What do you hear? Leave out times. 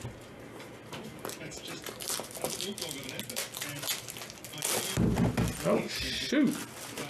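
Trading cards and hard plastic card cases being handled on a tabletop.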